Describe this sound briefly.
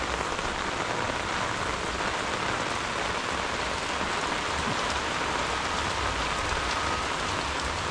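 Heavy rain falling steadily on clay-tile roofs and the thick vegetation around them.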